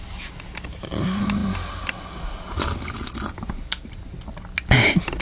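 Close-up handling noise on a camera's microphone: clothing rubbing and brushing against it, with scattered clicks and light taps, and a louder scuffle about four and a half seconds in.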